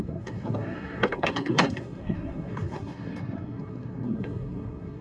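Fishing rod, reel and terminal tackle being handled as a rig is sent back out: a quick run of sharp mechanical clicks and rattles about one and a half seconds in, over a steady hiss.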